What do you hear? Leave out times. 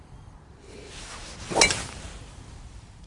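Golf driver striking a ball off the tee.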